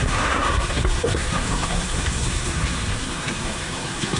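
Choppy sea water lapping and splashing against a small boat's hull, over a steady low rumble of wind on the microphone, with a few small knocks.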